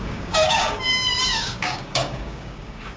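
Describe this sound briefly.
Key clicking in a door lock.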